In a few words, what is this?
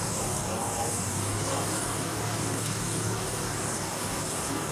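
pickup truck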